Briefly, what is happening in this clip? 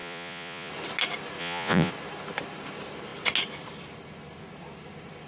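Handling noise on a camcorder: a few sharp clicks and knocks.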